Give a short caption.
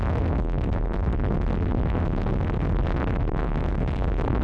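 Loud, steady roar of wind and engine noise on a motorcycle-mounted camera riding at road speed, the recording overloaded and distorted.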